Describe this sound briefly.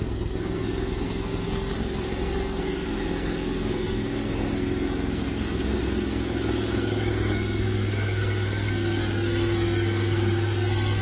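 Diesel engine of a loaded logging truck running as it comes down a dirt track.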